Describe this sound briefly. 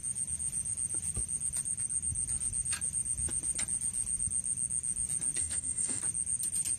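Scattered clicks and knocks of a fishing rod, reel and a freshly landed fish being handled.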